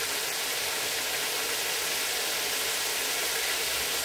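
Pork chops sizzling as they brown in a frying pan and a pot on the stove: a steady, even hiss.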